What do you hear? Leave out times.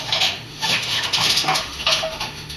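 Two domestic ferrets play-wrestling inside a front-loading washing machine drum: irregular scuffling and scrabbling against the drum, mixed with short, quickly repeated animal vocal sounds.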